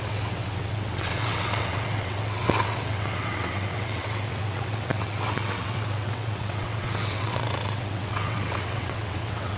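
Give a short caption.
A steady low hum with many short, high chirps scattered irregularly through it.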